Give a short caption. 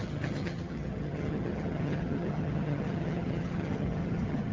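Inside the cabin of a moving Scania K280UB bus: its 9.3-litre five-cylinder diesel engine runs under a steady rumble of road noise.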